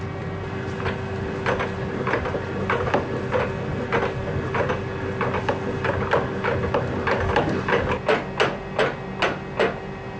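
A series of sharp clicks from a DIY CNC mill as its spindle, with a tap in the holder, is turned by hand. The Z axis follows the spindle in rigid-tapping sync. The clicks are irregular at first and settle into about three a second near the end, over a faint steady hum.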